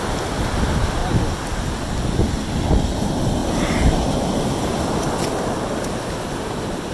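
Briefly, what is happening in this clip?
Gentle surf washing in over wet sand, with wind buffeting the microphone throughout.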